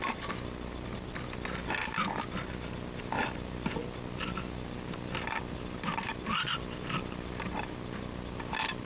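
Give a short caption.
Handling noise from a kaleidoscope being turned in the hands: scattered soft clicks and rustles, some in short clusters.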